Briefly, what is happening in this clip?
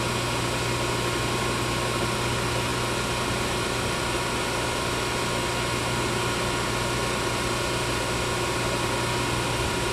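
Pines I-Line CNC tube bender running with a steady hum.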